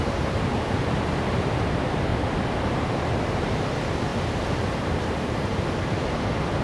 公舘村, Lüdao Township - Next to the coast
behind the rock, sound of the waves
Zoom H2n MS +XY
Taitung County, Taiwan